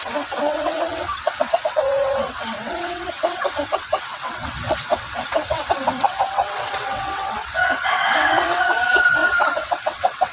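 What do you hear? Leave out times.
A flock of brown backyard chickens clucking and calling.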